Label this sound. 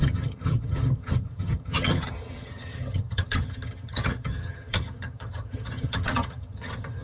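drain nut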